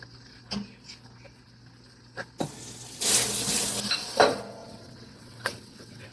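A used mixing bowl being washed at the kitchen sink: scattered clinks and knocks of the bowl, with a short rush of tap water about three seconds in.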